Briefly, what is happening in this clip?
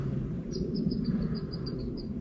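Red squirrel chirping at an intruder: long runs of quick, high chirps repeating over and over, the squirrel's alarm call at a person nearby.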